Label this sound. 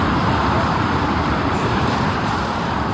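background noise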